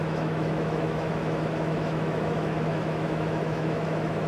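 Steady whir and low hum of commercial kitchen machinery, unchanging throughout.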